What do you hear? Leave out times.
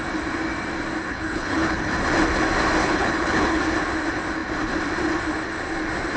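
Motorcycle engine running on the move, with wind rushing over the helmet-mounted microphone.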